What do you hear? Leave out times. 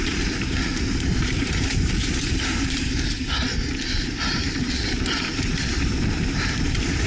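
Mountain bike rolling along a dirt forest singletrack: a steady rumble of tyres and wind over the action camera's microphone, with occasional sharp clicks and rattles from the bike.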